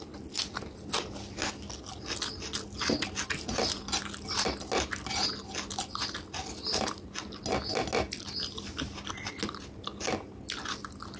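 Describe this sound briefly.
Close-miked eating of rice and chicken curry by hand: wet chewing and lip smacks with many irregular sharp clicks.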